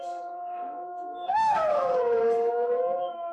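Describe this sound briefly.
Hound dog howling along with wolves howling on a television wildlife programme: long drawn-out howls, several voices overlapping.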